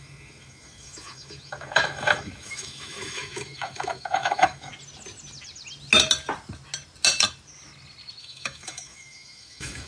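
Scattered light clicks and clinks of small metal parts and tools being handled, the sharpest two about five and a half and six and a half seconds in.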